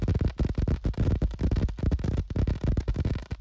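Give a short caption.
Brothers 'Extra Zesty' firework fountain burning, its crackling stars going off in a loud, dense, unbroken rattle of rapid pops over the hiss of the spark shower.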